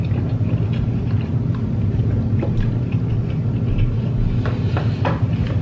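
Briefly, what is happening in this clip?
Eating sounds at a table.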